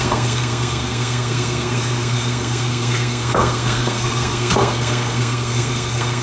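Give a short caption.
High-heeled shoes clicking on a hard tile floor as she shifts her feet between poses.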